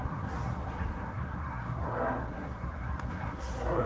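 Horn of an approaching CSX freight locomotive, heard at a distance: a short blast about one and a half seconds in, then a long blast starting near the end, sounding for the grade crossing. A low steady rumble lies underneath.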